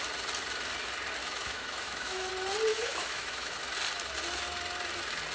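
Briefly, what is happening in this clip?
A plastic mailer pouch rustling and crinkling as it is handled, over a steady machine-like whir with a low hum.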